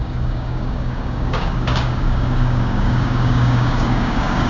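A steady low motor hum with a few light clicks.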